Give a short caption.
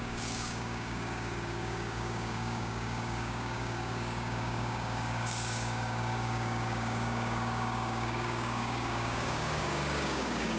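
6x6 Praga truck's engine running steadily under load as it crawls over rough ground.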